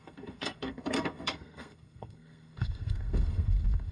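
Quick metallic clicks and clinks as a bolt and nut are fitted by hand into a steel bumper mounting bracket. About three seconds in comes a loud low rumble.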